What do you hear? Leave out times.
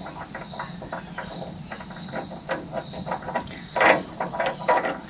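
Steady high insect chorus with a repeating pulse. Scattered clicks and knocks of hydraulic hose fittings being handled on the valve block.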